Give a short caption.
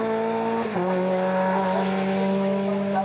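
Renault Clio race cars running hard at high revs as they corner and accelerate uphill past the camera, one car after another, the engine note jumping in pitch several times with gear changes.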